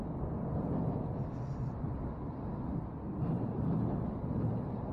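Wind buffeting the microphone: a steady low rumble with a gust about four seconds in.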